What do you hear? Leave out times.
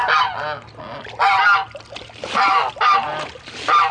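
A flock of white domestic geese honking loudly, call after call, with many calls overlapping.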